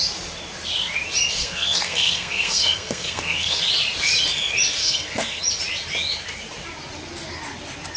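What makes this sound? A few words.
bird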